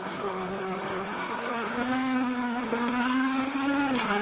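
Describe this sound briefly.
Opel Astra rally car's engine at full throttle, getting louder as the car comes closer. Its note climbs and drops back several times as it changes up through the gears.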